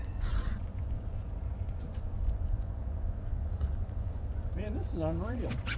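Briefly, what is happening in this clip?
Steady low wind rumble in an open fishing boat.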